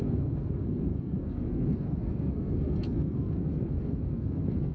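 Steady low rumble of an airliner in flight, heard from inside the passenger cabin: engine and airflow noise with no change in pitch.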